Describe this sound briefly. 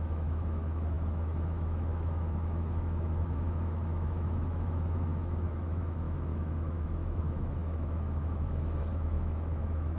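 Steady low engine and road rumble of a car heard from inside its cabin while driving at a constant speed.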